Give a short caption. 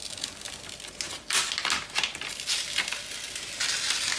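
Clear plastic cover film being peeled off the adhesive surface of a diamond painting canvas, crinkling and crackling irregularly.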